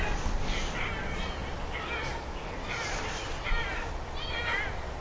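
Crows cawing, a run of short harsh calls about one or two a second, some overlapping.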